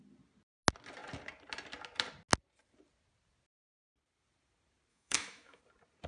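Markers being handled and drawn across paper: a stretch of scratchy rustling with several sharp clicks, such as marker caps snapping.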